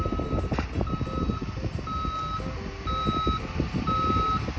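Snowplow dump truck's reversing alarm beeping about once a second, a steady high beep, over a low rumble.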